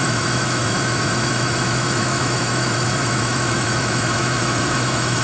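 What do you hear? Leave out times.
Precision Matthews PM935TV milling machine running steadily, its spindle driving a tiny 1/16-inch end mill that cuts a pocket in a steel Remington 700 receiver: a steady whine made of several held tones.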